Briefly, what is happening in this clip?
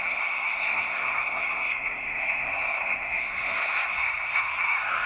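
Sound decoder of a Trix H0 model of the DB class 724 Indusi measuring railcar playing its diesel railcar running sound through the model's small speaker as it drives along the track, a steady hiss-like drone.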